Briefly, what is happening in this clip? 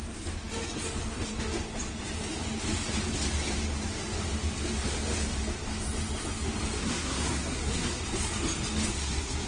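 Covered hopper cars of a CSX grain train rolling past: a steady low rumble with wheels clicking over the rail joints.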